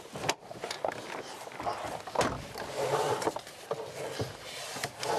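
Rustling and creaking of someone climbing into a car's driver's seat, with several sharp clicks and knocks, and seatbelt webbing being drawn out across the body near the end.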